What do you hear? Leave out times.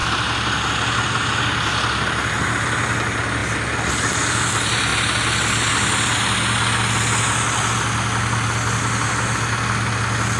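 Steady low hum of idling vehicle engines, with an even hiss over it.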